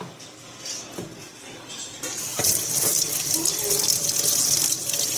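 Kitchen faucet turned on about two seconds in, then a steady stream of tap water splashing into a stainless steel sink over raw shrimp being rinsed by hand.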